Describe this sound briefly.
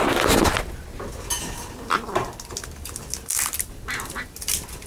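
Pionus parrots cracking peanut shells in their beaks.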